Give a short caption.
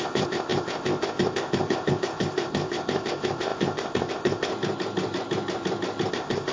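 CNY E900 computerized embroidery machine stitching out a design during a test run: a fast, steady rhythm of needle strokes that runs on without a pause as the embroidery arm moves the hoop.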